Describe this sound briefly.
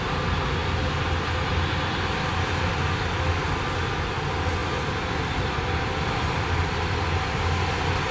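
Diesel engines of heavy earthmoving machinery, a bulldozer and a dump truck at work, running steadily under load.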